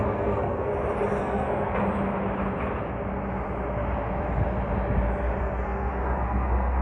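Steady hum of a motor vehicle's engine mixed with outdoor road noise, unbroken and even throughout.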